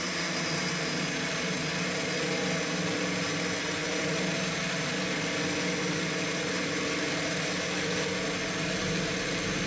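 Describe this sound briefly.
X8 octocopter's electric motors and propellers running in steady flight, heard close from the camera it carries: a steady hum made of several whining tones over a hiss.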